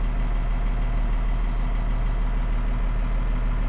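Tractor engine running steadily at idle, a constant deep hum, heard from inside the cab.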